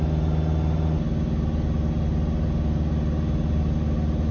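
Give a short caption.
Piper Super Cub's piston engine and propeller heard inside the cockpit in cruise flight, a steady drone.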